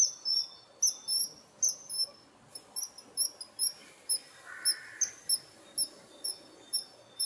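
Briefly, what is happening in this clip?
A run of animal calls: a few sharp clicks.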